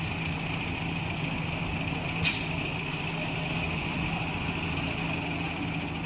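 Diesel farm tractor engine running steadily with a constant low hum. Two short hisses cut through it, one at the start and a sharper one about two and a half seconds in.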